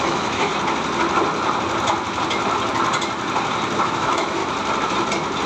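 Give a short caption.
Cocopeat (coconut husk coir) machine running under load: a small engine drives the belt-driven beater drum, making a loud, steady, fast mechanical clatter as the husks are shredded into fibre and dust.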